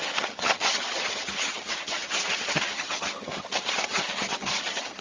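Hands rustling and shifting a long-pile faux-fur costume around a fan housing: irregular soft scuffs and rustles, with a sharper tick about two and a half seconds in.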